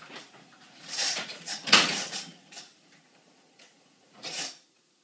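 Garage door being closed: a faint steady hum, a few knocks and scrapes, then a heavy thud about one and a half seconds in, with another knock near the end.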